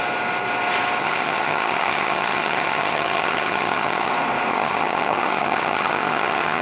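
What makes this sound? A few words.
hum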